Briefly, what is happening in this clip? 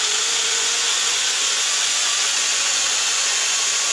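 Electric angle grinder fitted with a chainsaw bar-and-chain attachment, running continuously as its chain cuts through a log. The motor's pitch sags and recovers as the load on the chain changes.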